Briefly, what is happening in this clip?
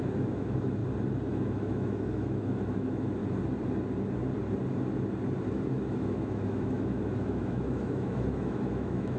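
Cabin drone of a Bombardier Dash 8-Q400's twin Pratt & Whitney PW150A turboprop engines and propellers, heard inside the cabin as the aircraft taxis at low power.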